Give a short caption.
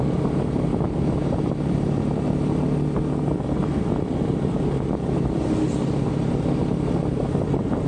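GPX motorcycle engine running at a steady cruising speed, a constant engine note over wind and road noise.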